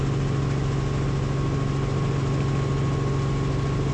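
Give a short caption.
Helicopter's turbine engine and rotor running as a steady loud drone with a faint high whine above it.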